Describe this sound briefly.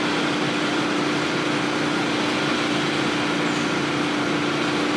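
Power washer running steadily: a constant machine drone, with a steady hum under an even hiss.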